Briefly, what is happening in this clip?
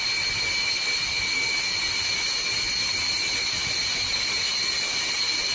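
Aircraft turbine engine running with a high-pitched whine over a steady rush of noise.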